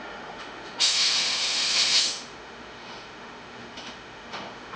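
Victor lathe spinning down after a finishing cut, then about a second in a loud hiss of compressed air, a second and a half long, that cuts off sharply. It is typical of blowing chips off a freshly turned part. A few light metal clicks follow near the end.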